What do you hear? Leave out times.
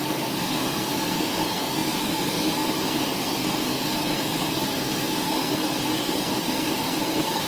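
Aircraft engine and airflow noise heard from inside the cabin in flight: a steady, unchanging drone with a few constant tones in it.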